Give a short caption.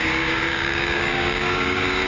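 Suzuki motorcycle engine heard from on board, pulling hard up through the gears.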